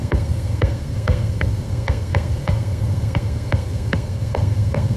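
Stylus tip tapping and clicking on an iPad's glass screen while handwriting, a dozen or so short, faint ticks at an uneven pace of two to three a second.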